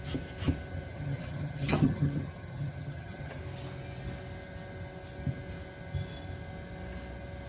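Kitchen handling sounds while a chayote is being peeled with a small knife at a cutting board: a sharp knock at the start, a louder ringing knock near two seconds in, scattered small clicks and faint scraping. A steady faint hum runs underneath.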